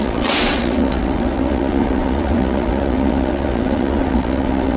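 Steady background machine hum with a held low tone, like a fan running, and a brief hiss about half a second in.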